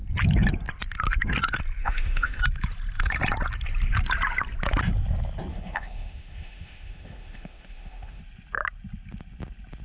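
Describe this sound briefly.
Water splashing, sloshing and gurgling with many irregular knocks and clicks.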